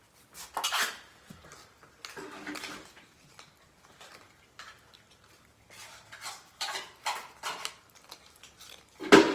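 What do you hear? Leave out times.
Spoon and dishes clinking and clattering as cat food is dished out into bowls: a run of separate clatters.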